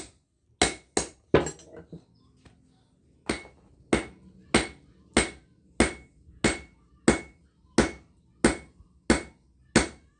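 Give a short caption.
Hand hammer forging a red-hot bearing-steel blade on a small steel anvil, each blow giving a sharp metallic ring. A few uneven blows come first.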